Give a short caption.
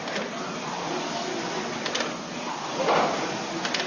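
Concept2 air rowing machine in use.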